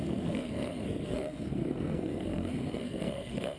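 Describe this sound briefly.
Motocross dirt bike engine heard close up from on the bike, revving up and falling back over and over as it rides a dirt track.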